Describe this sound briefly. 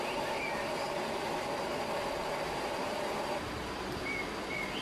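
Steady rushing background noise with scattered short bird chirps.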